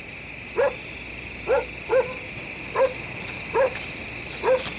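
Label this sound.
dog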